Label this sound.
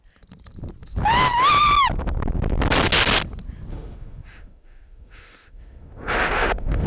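wind noise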